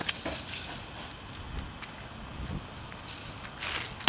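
Low rumble of wind and camera handling, with a few faint clicks early on and one sharp tap just before the end.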